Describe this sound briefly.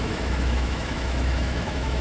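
MAN 19.361 tractor unit's diesel engine idling, a steady low pulsing.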